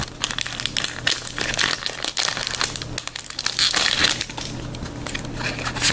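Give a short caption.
Foil wrapper of a Pokémon trading card booster pack crinkling and tearing as the pack is opened, with the cards being handled.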